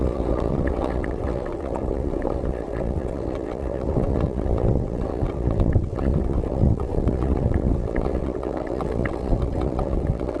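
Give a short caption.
Mountain bike ridden fast along a muddy dirt track: wind buffeting the microphone and a steady rumble of tyres on wet dirt, with frequent small rattles and knocks as the bike goes over bumps.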